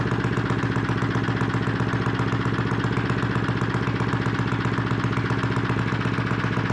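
Power Fist 79cc single-cylinder four-stroke OHV engine running steadily with no exhaust fitted, on a bench test driving the snowmobile's chain and track.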